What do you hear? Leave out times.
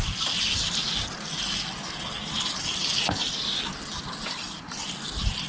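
A thin stream of water trickling from a plastic bottle with a watering spout onto compost in a plant pot. A few sharp knocks sound as the pot and bottle are handled.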